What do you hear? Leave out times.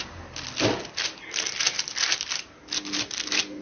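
A hand patting and pressing balls of bread dough flat on a parchment-lined metal baking tray, making light, irregular taps and paper rustles.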